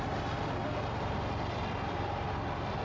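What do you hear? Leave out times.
Westland Lysander's Bristol Mercury nine-cylinder radial engine running steadily in flight.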